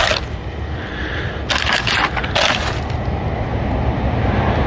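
Plastic packaging and bubble wrap crinkling in three short bursts as a blister-packed hex driver set is handled, over a low steady rumble.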